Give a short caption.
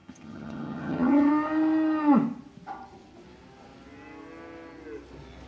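Holstein Friesian dairy cows mooing back and forth: four long moos, a quieter one first.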